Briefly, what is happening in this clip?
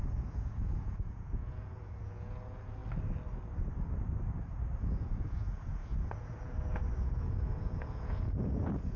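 Electric ducted-fan model jet in flight.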